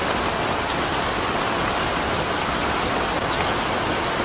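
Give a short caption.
Steady rain-like patter: an even hiss with many faint ticks scattered through it, unchanging throughout.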